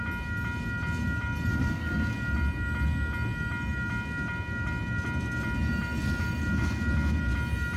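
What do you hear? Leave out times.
Loaded tank cars of a freight oil train rolling past over a level crossing: a continuous low rumble of steel wheels on the rails, with the crossing's warning bell ringing steadily.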